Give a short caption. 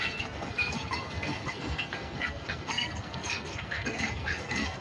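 Passenger coaches rolling past at close range, steel wheels clicking and clanking over rail joints and points.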